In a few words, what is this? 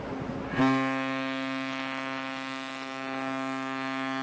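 ship horn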